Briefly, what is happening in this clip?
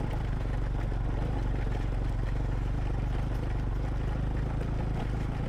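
Motorcycle engine running steadily at low revs.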